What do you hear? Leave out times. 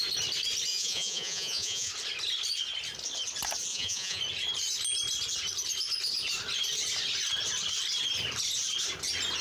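A flock of budgerigars chattering continuously with rapid high chirps and warbles, with wings flapping as birds fly on and off a hand-held seed tray.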